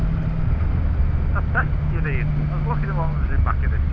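Motorcycle engine running steadily while cruising, with road and wind rush, heard from the rider's own bike.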